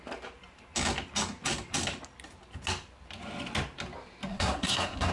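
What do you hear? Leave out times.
Vendex 500 TR portable manual typewriter being typed on.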